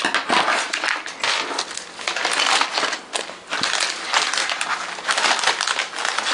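Plastic Lego minifigure blind bags crinkling as they are handled and snipped open with scissors, a dense run of crackles that eases off briefly about three and a half seconds in.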